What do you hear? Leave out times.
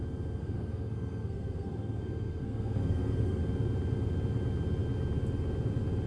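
Dark ambient drone soundtrack.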